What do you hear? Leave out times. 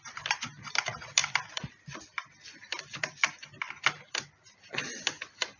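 Irregular light clicks and taps of a hand working at a fuel rail and injectors on a plastic intake manifold.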